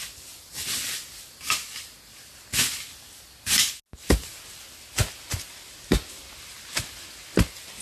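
Soft rustling and swishing, then after a brief break a run of sharp, evenly spaced strikes, about one a second.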